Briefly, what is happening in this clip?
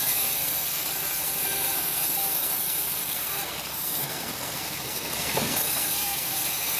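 Homemade bandsaw ripping a slab of teak heartwood: the band blade cuts steadily through the wood over the machine's running drive.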